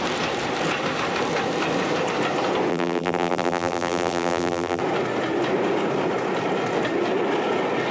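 BR Standard Class 5 steam locomotive 73156 and its train of coaches passing close by at speed, a loud steady rush of running gear with repeated clicks from the wheels on the rails. The sound cuts off abruptly near the end.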